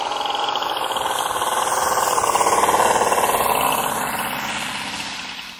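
Saito FG-19 R3 three-cylinder four-stroke gasoline radial engine of a large radio-controlled model plane, heard in flight through its collector exhaust. It passes by, growing louder to a peak about halfway through and then fading away.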